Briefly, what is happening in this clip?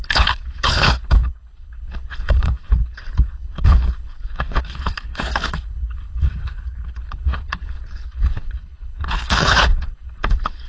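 Bafang BBSHD-powered Orange Gyro e-bike rattling and jolting over loose rocks on a rough lane, tyres crunching on stones, with a constant low rumble and many irregular knocks. It is heard through a helmet-mounted microphone.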